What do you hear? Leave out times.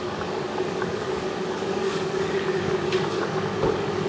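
Steady hum of a small wall-mounted bathroom extractor fan running, with a few faint clicks over it.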